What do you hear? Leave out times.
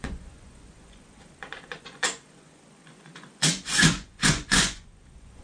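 Tools and mounting hardware being handled at a roof rail: scattered sharp clicks and light knocks.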